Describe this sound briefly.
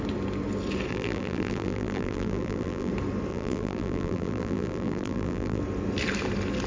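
Cornstarch-coated chicken breast cubes frying in hot oil in a nonstick pan: a steady sizzle.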